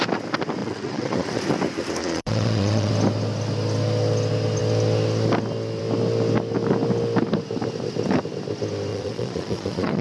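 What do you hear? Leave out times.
Tuk-tuk's small engine running in traffic.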